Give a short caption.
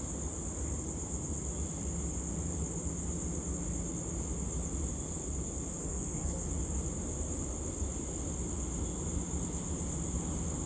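Distant diesel freight locomotive running as a low steady rumble.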